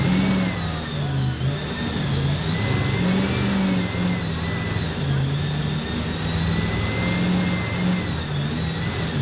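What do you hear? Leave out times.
Front-mounted diesel engine of a Mercedes-Benz OF-1519 city bus heard from inside the cabin while driving.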